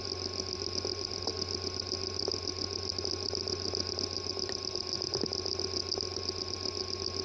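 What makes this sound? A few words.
hard drive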